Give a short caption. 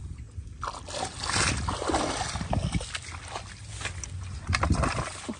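Shallow muddy water sloshing and splashing in irregular bursts.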